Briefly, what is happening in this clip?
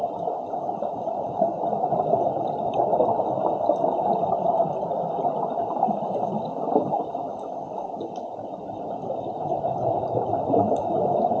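Underwater ambience picked up by a submerged Insta360 action camera: a steady, muffled rushing wash that swells and eases slowly.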